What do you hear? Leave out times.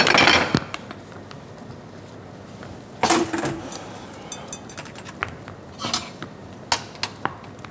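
Kitchen utensils clattering as a metal food mill and bowls are handled: scattered knocks and clacks.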